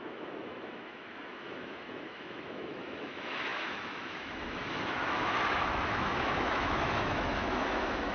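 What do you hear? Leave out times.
Boeing 777-300ER's GE90 jet engines running during the landing rollout just after touchdown.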